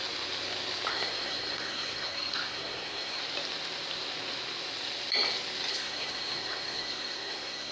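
Maqrout pastries deep-frying in hot oil in a pan, with a steady sizzle. The fork turning them taps the pan lightly a few times and clinks sharply once, about four and a half seconds in.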